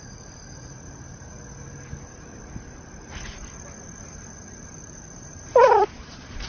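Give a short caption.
Insects chirping steadily in high tones.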